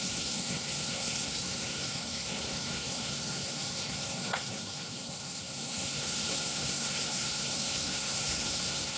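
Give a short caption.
Breaded chicken pieces deep-frying in hot oil in a pan, a steady hissing sizzle.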